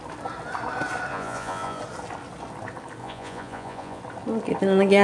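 Chickens calling in the background: a faint drawn-out call about half a second in, then a louder, wavering call near the end.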